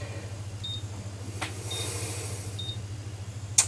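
Short high-pitched key beeps from a printer's control-panel buttons as its menu is stepped through, three of them about a second apart, with a couple of sharp clicks and a low steady hum underneath.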